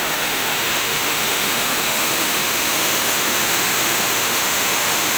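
River water flowing over a rocky bed, a steady rushing noise with no change.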